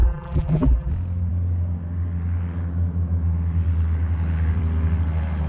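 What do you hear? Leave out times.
Aviat Husky light taildragger's propeller engine running as a steady drone that swells and shifts in pitch as the plane taxis and takes off.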